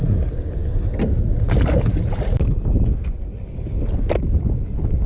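Wind buffeting the camera microphone, a loud steady low rumble, with a few sharp clicks and knocks along the way.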